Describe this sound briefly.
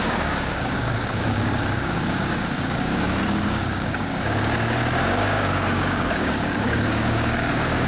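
Motorcycle engine running under way, heard from on board the bike. Its pitch rises and falls repeatedly with throttle and gear changes.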